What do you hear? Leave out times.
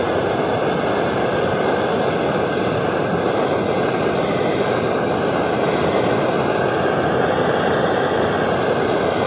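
Loud, steady machine noise that changes abruptly in tone a few times.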